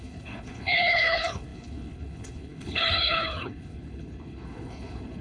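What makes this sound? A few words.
cat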